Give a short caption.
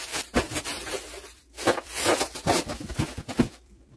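Plastic shopping bags rustling and crinkling as they are handled and emptied.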